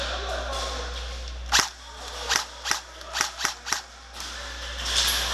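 Airsoft gunfire: about six sharp single shots in quick, uneven succession near the middle, over a steady rushing background noise.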